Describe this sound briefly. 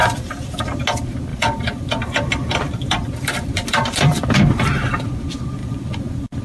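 Irregular clicks, knocks and rustles of plastic wiring-harness connectors being plugged into a car radio and the metal-cased radio being slid into the plastic dash opening, over a low steady hum.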